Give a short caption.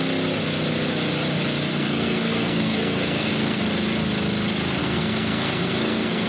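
Mud-bog pickup truck's engine revving hard as it churns through a mud pit.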